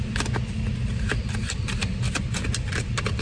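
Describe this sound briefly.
Tarot cards being shuffled and handled, making irregular light clicks and snaps, over a low steady hum.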